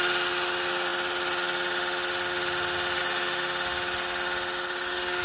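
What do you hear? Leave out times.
Electric 800-size Roban EC145 scale RC helicopter hovering: a steady, high motor and gear whine over the rotor blades' noise.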